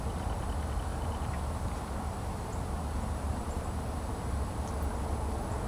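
Outdoor ambience in the open: a steady high insect drone over a low, uneven rumble of wind on the microphone, with a faint short chirring about half a second in.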